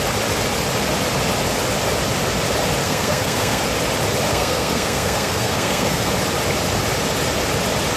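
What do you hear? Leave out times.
Small waterfall in a rocky stream, white water rushing and splashing steadily over the boulders.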